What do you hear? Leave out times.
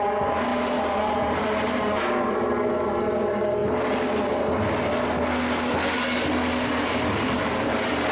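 Several shaojiao, the long brass horns of a Taiwanese temple procession, blown together in long overlapping drones at different pitches, the notes shifting several times.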